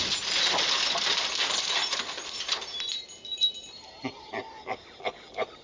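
Tempered-glass side window of a pickup truck shattering under a glass punch: a sudden loud crash that crackles on for about three seconds, then scattered clinks of falling glass pieces.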